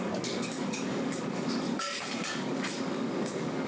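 Steady, loud mechanical din of workshop machinery running, with scattered light metallic clinks of metal pans being handled.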